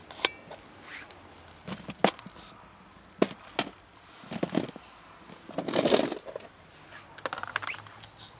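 Scattered clicks and knocks of a plastic food tray being handled, with dry cat food rattling into it in a louder burst about six seconds in and crackling shortly after.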